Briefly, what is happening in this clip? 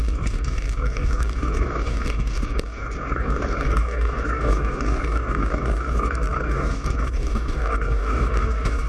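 Wind rushing over the microphone of a GoPro Hero3 riding on a moving bicycle: a loud, steady low rumble.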